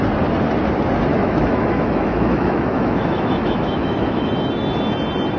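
Steady loud rushing rumble of a large fire burning under a rising smoke plume, heard across a city street, with a faint thin high whine joining about two and a half seconds in.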